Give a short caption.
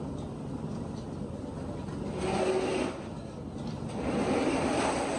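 Street traffic noise: a steady rumble of vehicles.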